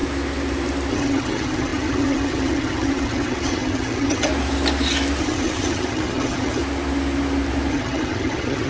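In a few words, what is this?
spatula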